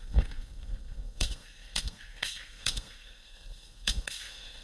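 Shotgun shots fired at a flushing game bird: a quick series of sharp reports over about three seconds, the loudest about one and a half seconds in and a last one near the end.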